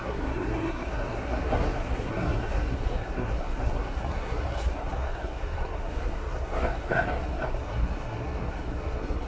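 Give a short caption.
JR 115-series electric train running along the line, heard from inside the passenger car: a steady rumble of wheels on rails with a humming tone.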